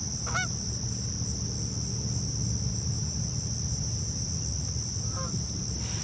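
Geese honking twice, faint and distant, about half a second in and again near the end, over a steady high-pitched drone of insects.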